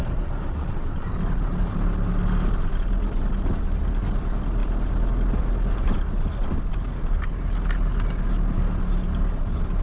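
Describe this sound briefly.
Steady diesel engine and road noise of a Mercedes-Benz Sprinter van being driven, heard from the cab.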